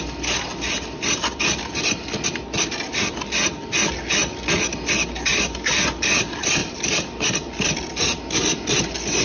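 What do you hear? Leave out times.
Frost being scraped off the inside of a freezer in quick, rhythmic rasping strokes.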